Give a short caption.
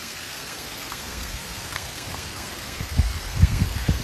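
Steady rain falling, an even hiss of drops.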